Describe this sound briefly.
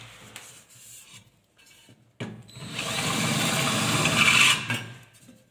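Electric power drill running in two bursts.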